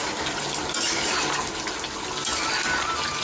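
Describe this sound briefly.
A spatula stirs a thin curry gravy in a metal wok: the liquid sloshes, and the spatula strikes the pan in a few sharp clinks, over a steady low hum.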